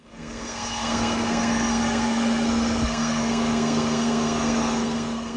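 Kärcher electric pressure washer working as the high-pressure pump of a home-built reverse-osmosis water maker, running and pushing seawater through the membrane to make fresh water. It comes in right at the start and builds to a steady run within about a second, with a steady hum under a loud motor noise.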